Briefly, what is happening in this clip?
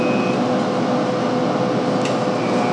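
Branson Benchmark ultrasonic aqueous cleaning line running through its program: a steady machine hum with a high whine that cuts in and out several times.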